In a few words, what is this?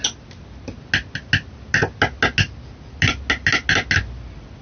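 spoon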